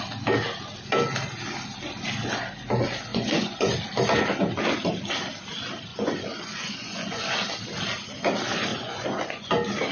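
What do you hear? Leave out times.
Wooden spatula stirring and scraping beef rib pieces through thick rendang spice paste in a nonstick frying pan, with irregular scrapes and knocks against the pan over a low sizzle of the frying paste.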